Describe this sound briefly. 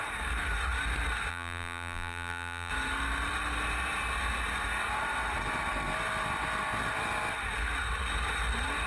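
Onboard sound of a wingless sprint car's engine at race speed on a dirt oval, the throttle opening and closing in a regular cycle.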